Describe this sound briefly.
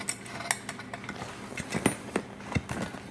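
Light metallic clicks and taps as the sheet-metal cover of a Honeywell V8043C zone valve power head is worked loose by hand.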